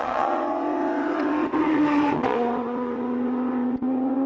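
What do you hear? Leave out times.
Group H hillclimb race car's engine under full throttle through a bend.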